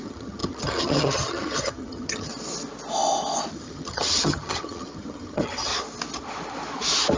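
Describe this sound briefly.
Handling noises of unboxing an iPad: the cardboard box and its paper packaging rustling and scraping, with a few sharp taps and knocks as the lid and contents are lifted out.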